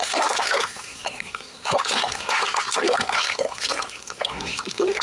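Pond water splashing and dripping close by as a caught trout is let go: irregular small splashes, loudest in the first second, a short lull, then more splashes and drips.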